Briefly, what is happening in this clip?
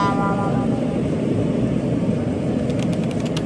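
Steady busy-street din of traffic and people.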